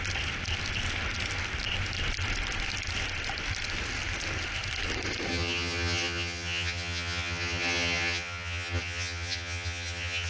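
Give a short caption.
Snow scraping and hissing under the edges of a board or skis sliding down a groomed slope.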